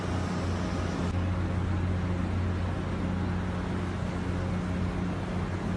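Steady low drone of a harbour crane's machinery running as it hoists a shipping container, with a faint high tone near the end.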